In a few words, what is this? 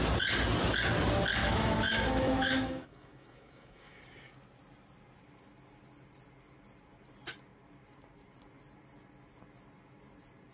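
toucan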